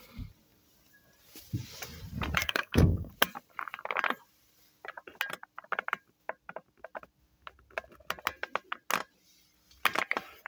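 Rustling with a heavy thump of a car door shutting about three seconds in, then a run of small clicks and knocks.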